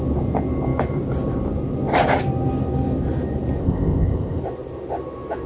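Flexible "wet noodle" fountain pen nib scratching on paper as it writes cursive: short scratchy strokes, with one longer, louder scratch about two seconds in.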